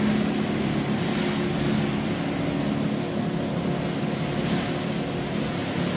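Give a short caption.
Industrial machinery running steadily: a constant machine hum over broad noise.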